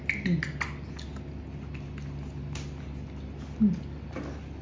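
A young macaque chewing corn on the cob: scattered wet squishing and crunching clicks, with two short low sounds falling in pitch, about half a second in and near four seconds.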